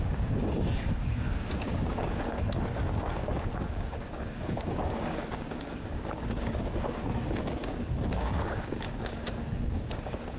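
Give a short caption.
Mountain bike riding a dirt single-track trail: wind buffeting the action camera's microphone over a steady rumble of tyres and frame, with scattered sharp knocks and rattles from bumps in the trail.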